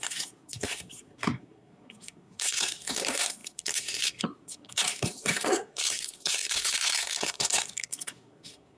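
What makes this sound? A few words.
card pack wrapper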